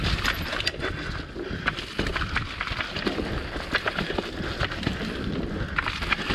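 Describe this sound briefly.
Mountain bike ridden fast downhill on a dirt trail: tyres crunching over gravel and roots with constant rattling clicks and knocks from the bike. Wind rumbles on the microphone during the fast opening stretch.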